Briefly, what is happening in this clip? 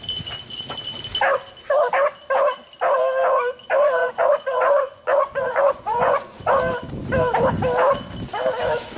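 Beagle hound barking in quick runs of short barks with brief pauses.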